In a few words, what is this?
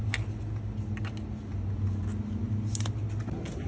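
magnetic pickup tool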